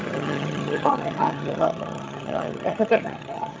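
Scattered snatches of men's voices over a steady low hum of an idling engine.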